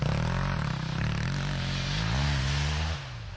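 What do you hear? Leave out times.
Enduro motorcycles revving past one after another, engines rising and falling in pitch as the throttle is worked; about four passes are loudest.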